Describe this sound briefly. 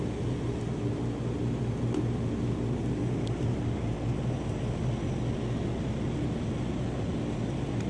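Steady hum and fan noise of running rooftop HVAC machinery, with a few light clicks of a screwdriver working on a motor's wiring terminals.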